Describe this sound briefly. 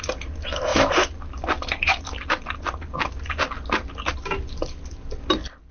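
Close-miked eating sounds of raw ice goby sashimi being chewed and slurped: wet, squishy mouth noises and sharp clicks.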